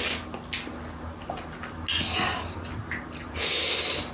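Close-miked mouth sounds of someone eating rice and curry: soft chewing and wet lip smacks, with a sharper smack about two seconds in and a brief rushing sound near the end.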